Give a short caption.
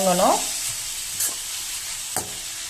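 Grated carrot and shallots sizzling in oil in a stainless steel pan as they are stir-fried with a metal perforated spoon.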